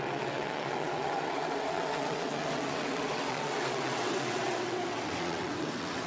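A field of IMCA modified race cars' V8 engines running together on the dirt oval, a loud, steady din.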